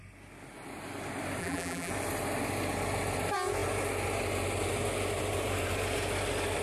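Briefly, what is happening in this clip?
Unimat track tamping machine's diesel engine running as it passes close by.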